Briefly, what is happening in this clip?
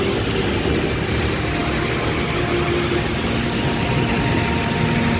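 Heavy downpour hissing steadily, with vehicles driving through water on the flooded road.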